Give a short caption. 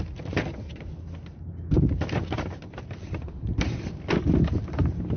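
Steady vehicle noise with irregular knocks and bumps throughout.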